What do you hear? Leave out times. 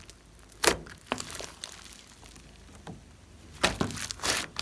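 Hands squeezing, kneading and pulling apart glossy slime with small beads mixed in, making irregular wet clicks, pops and crackles.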